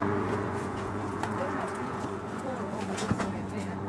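A steady engine hum, typical of a vehicle idling, with low voices talking and a couple of short knocks, one about one and a half seconds in and another near the end.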